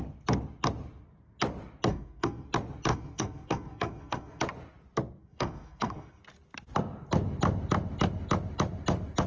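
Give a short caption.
Hammer driving fence staples into wooden posts to fasten page wire.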